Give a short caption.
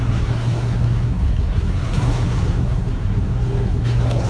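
Covered hopper cars of a freight train rolling past at a steady speed: a constant low rumble of steel wheels on rail with scattered clicks and clanks.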